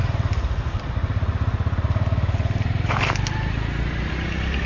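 Motorbike engine running with a steady low, pulsing rumble, with a brief rustle about three seconds in.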